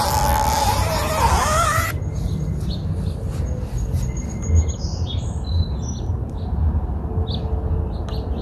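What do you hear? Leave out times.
Red backing liner being peeled off the double-sided adhesive tape on a trunk spoiler's underside.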